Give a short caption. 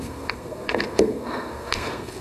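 A flat steel tool working a retaining clip down into its groove on a Honda Goldwing GL1800 clutch assembly: about ten irregular sharp metal clicks, with light scraping between them.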